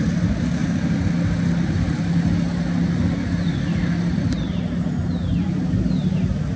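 A motor engine running steadily with a low hum. In the second half come four short falling chirps, with a sharp click just before the second one.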